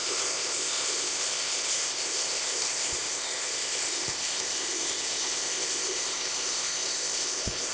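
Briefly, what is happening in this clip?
Stick welding: the electrode's arc burning with a steady, loud hiss.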